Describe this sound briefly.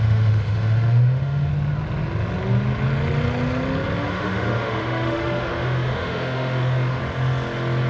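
A pulling truck's engine at full throttle, dragging a weight-transfer sled.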